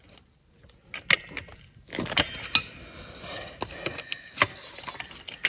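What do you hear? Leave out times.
Metal clicking and clanking from a hydraulic floor jack as its steel handle is worked in the socket.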